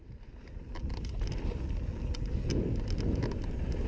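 Full-suspension mountain bike descending a gravel trail at speed: wind buffeting the helmet-camera microphone and tyres rumbling over loose stones, with frequent short clicks and rattles from the bike.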